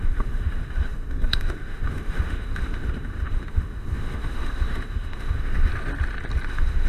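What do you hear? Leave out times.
Mountain bike running fast down a dirt and gravel trail: tyre rumble and wind buffeting on the microphone.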